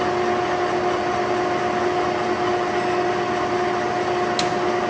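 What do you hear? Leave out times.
1987 LeBlond Makino Servo Shift 15C engine lathe running under power with the carriage on power feed: a steady mechanical hum with a constant whine.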